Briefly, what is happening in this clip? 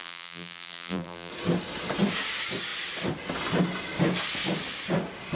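BR Standard Class 2 2-6-0 steam locomotive 78019 starting away with its train: steam hissing at the cylinders.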